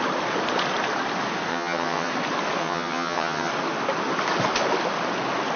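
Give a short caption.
Shallow stream water running steadily over rocks.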